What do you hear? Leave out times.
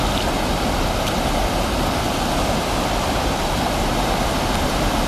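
Steady rumbling wind noise buffeting the microphone, mixed with a rush of water from the river and weir.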